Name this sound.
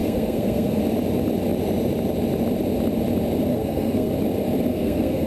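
water cannon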